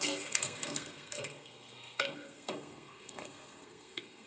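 Metal ladle stirring a watery meat-and-potato curry in a metal pot, clinking and scraping against the pot's sides several times, with short ringing after the louder knocks, which grow fainter toward the end.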